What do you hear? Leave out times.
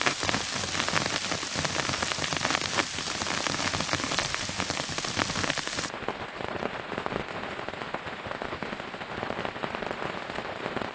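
Steady rain, a dense patter of drops.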